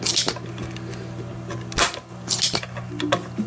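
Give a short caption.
Spring-loaded desoldering pump clearing solder from circuit-board pins, its plunger going off in sharp snaps, with softer plastic clicks between.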